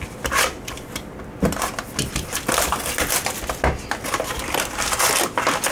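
Plastic shrink-wrap crinkling and tearing as a sealed hobby box of hockey cards is unwrapped, with scattered knocks and clicks from the cardboard box being handled.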